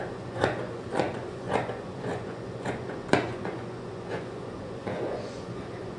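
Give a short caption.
Scissors cutting through thin knit fabric.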